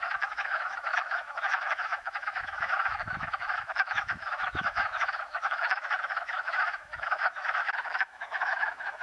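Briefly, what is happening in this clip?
Many wood frogs calling together in a dense, unbroken chorus of chatter: their spring mating chorus at the breeding pond.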